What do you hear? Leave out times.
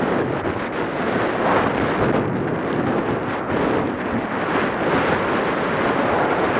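Wind rushing over the camera's microphone at skiing speed, a steady noisy rush, mixed with the hiss and scrape of skis carving on packed groomed snow.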